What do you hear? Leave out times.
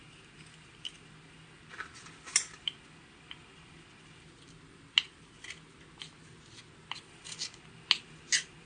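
Scattered small clicks and taps of a plastic makeup compact and a small tool as pressed eyeshadow is crushed in its pan and tipped into a glass dish.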